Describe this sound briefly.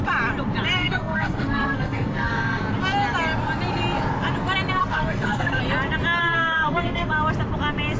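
Several women talking over one another and laughing inside a moving car, over the car's steady low road and engine rumble.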